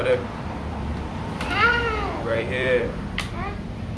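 A toddler's high-pitched wordless vocalising: a few short squeals and babbles that rise and fall in pitch, the longest about two seconds in.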